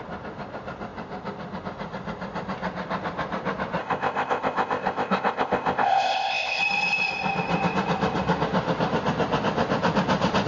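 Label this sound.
steam train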